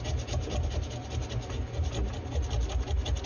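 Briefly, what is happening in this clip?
Scraper working old gasket material off the metal flange of a Sherwood raw water pump body down to clean metal.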